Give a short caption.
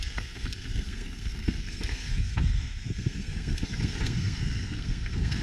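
Mountain bike descending a rough dirt and rock trail: tyres rolling and crunching continuously, with frequent short knocks and rattles from the bike over bumps and heavy wind rumble on the action camera's microphone.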